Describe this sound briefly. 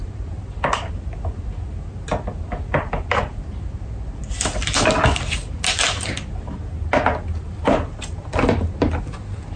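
Scattered plastic clicks and knocks from a spray mop being handled and fitted together: its plastic head plate and spray-bottle unit tapping and snapping.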